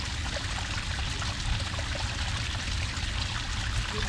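A small cascade of water pouring steadily onto sand, trickling and splashing, with many little bubbling plinks over a low, even rush.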